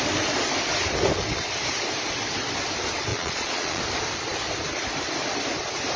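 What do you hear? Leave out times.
Heavy thunderstorm downpour: a dense, steady rush of rain.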